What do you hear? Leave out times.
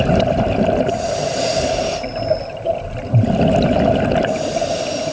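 Scuba diver breathing through a regulator underwater.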